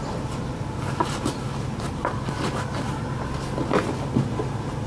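Hands handling a leather sneaker: a few faint, short taps and rustles as fingers press and fold the upper and its tongue, over a steady low background hum.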